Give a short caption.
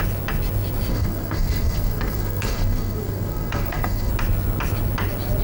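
Chalk writing on a blackboard: a run of short taps and scratches as the letters are written. A steady low hum lies under it.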